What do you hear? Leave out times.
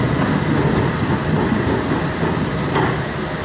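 Inside a rubber-tyred Bombardier Innovia 300 monorail car running between stations.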